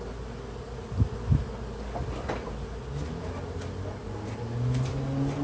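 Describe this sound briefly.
Honeybees buzzing in the air around open wooden hives.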